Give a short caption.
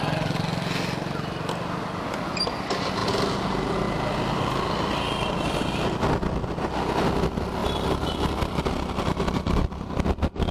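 TVS Jupiter scooter's single-cylinder four-stroke engine running as the scooter moves off.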